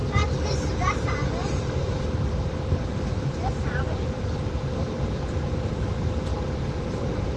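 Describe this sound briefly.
Outdoor urban background.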